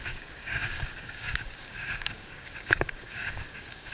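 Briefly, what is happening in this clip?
Shallow water sloshing and splashing in uneven surges as someone wades through it, with a few sharp clicks.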